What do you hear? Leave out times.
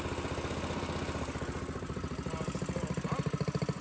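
Coleman minibike's small single-cylinder four-stroke engine running near idle.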